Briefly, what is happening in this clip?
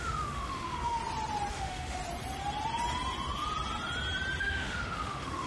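Emergency vehicle siren sounding a slow wail.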